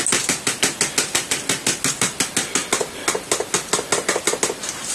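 Fast, light tapping on a seasoning sachet to shake the powder out, about six taps a second, growing fainter and stopping about four and a half seconds in.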